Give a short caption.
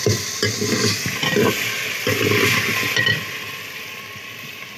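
Saag sizzling as it fries in a metal pot over a straw fire.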